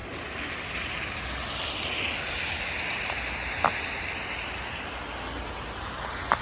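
Steady rushing outdoor noise of distant road traffic and wind, swelling for a few seconds near the start, with two short sharp high blips later on.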